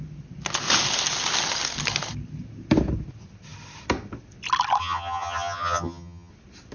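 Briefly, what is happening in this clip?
Tiny plastic miniature pieces being handled and set down.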